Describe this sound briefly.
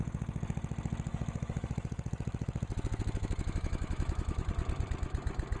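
Tecumseh single-cylinder engine on a 1998 Yard Machine chipper/shredder running just after a one-pull cold start. It holds a steady speed.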